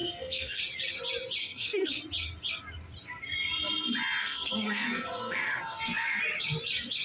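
Birds chirping and calling, with a fast run of short high notes, about seven a second, starting about half a second in, then more chirps through the second half.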